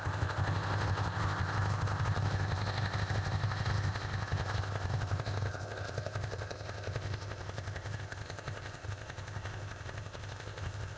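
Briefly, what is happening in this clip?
1998 Ducati ST2's 944 cc V-twin engine idling steadily, with an even rapid beat.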